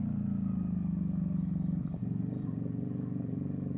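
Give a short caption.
Yamaha XSR155's single-cylinder engine running on the move, heard from the rider's helmet.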